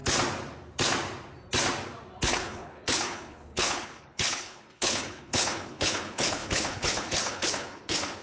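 A red Glock-style airsoft pistol firing a long string of about seventeen shots, each crack echoing briefly in the range hall. The shots come at a steady pace at first and get quicker about halfway through.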